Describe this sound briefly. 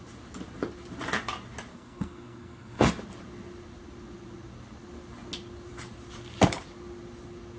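Gear being handled and set down inside a packed bag of clothes: three sharp knocks, the first the loudest, with fabric rustling and small clicks between them.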